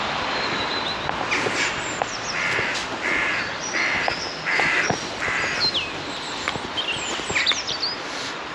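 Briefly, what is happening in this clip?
A crow cawing.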